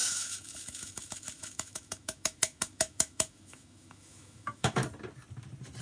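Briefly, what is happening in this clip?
Ground coffee poured from a small metal cup into a paper filter.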